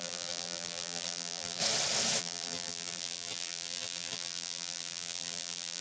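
Minced garlic sizzling in hot oil in a wok, a steady even hiss. The heat is too high.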